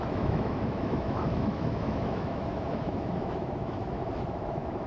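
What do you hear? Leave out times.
Strong wind blowing across the microphone as a steady low rumble, over storm waves breaking and splashing against a rocky seawall shore.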